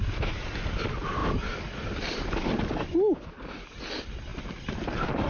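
Mountain bike clattering and rattling down a rough trail at speed, with tyre noise and wind on the camera. About halfway through there is a short, loud squeal that rises and falls, and the clatter eases briefly just after it.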